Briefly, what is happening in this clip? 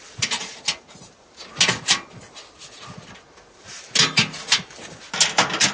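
Metal parts of a portable folding tent wood stove being handled and fitted together.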